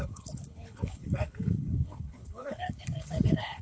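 Several people talking at once in the open, with a higher-pitched voice, likely a child's, rising and falling near the end.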